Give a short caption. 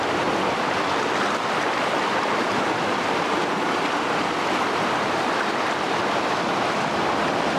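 River in flood: a steady, loud rush of turbulent, muddy floodwater churning past in standing waves.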